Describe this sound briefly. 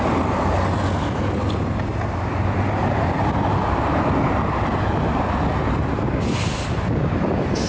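City street traffic with electric trolleybuses pulling through an intersection.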